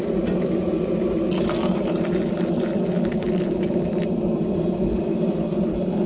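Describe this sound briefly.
Gas stove burner on a Primus canister running with a steady roar, with clinks of the aluminium pot and its handle.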